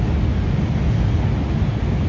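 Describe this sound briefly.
Dense road traffic: cars and buses running past in a steady, loud rumble of engines and tyres.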